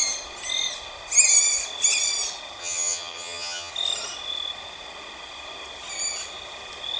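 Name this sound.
woodpecker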